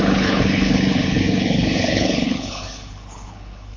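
A steady, low engine-like hum, like a motor vehicle running nearby, fading away about three seconds in.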